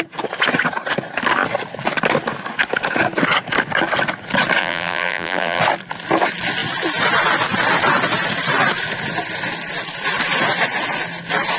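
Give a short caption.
Packaging of a camera grip being opened and handled: cardboard box and wrapping rustling and crinkling, with many sharp clicks.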